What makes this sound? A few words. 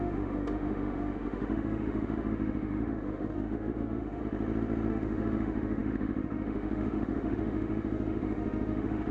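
motorcycle engine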